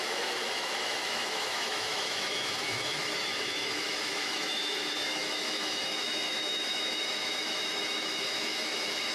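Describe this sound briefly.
Bucket-top wet/dry vacuum running steadily, sucking out a one-inch steam-boiler condensate line through its hose.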